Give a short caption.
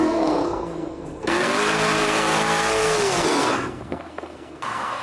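Car engines revved hard during burnouts, the rear tyres spinning and squealing on pavement; the revs climb and dip.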